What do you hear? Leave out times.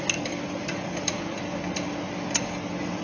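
Metal teaspoon stirring coffee in a ceramic mug, clinking against the inside of the mug in irregular light taps with a short ring, over a steady low hum.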